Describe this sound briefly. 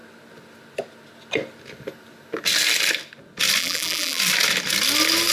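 Small electric blade grinder grinding whole spices (cumin and coriander seeds, cloves, peppercorns): a couple of clicks as the lid goes on, a short burst of the motor.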